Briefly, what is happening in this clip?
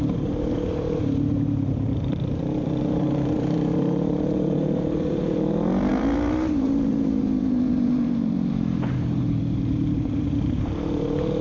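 Quad bike (ATV) engine heard from on board while riding on the road, revving up and falling back as the rider shifts through the gears. The pitch climbs sharply several times and holds steady in between.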